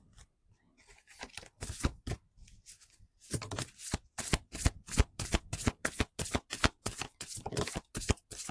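Sacred Forest oracle deck being shuffled by hand: a few soft card sounds at first, then from about three and a half seconds in a quick, even run of crisp card slaps, about four a second.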